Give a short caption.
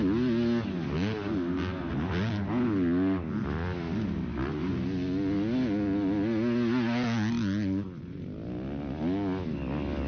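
Kawasaki motocross bike engine revving hard on a dirt track, the pitch climbing and dropping over and over as the rider works the throttle and gears.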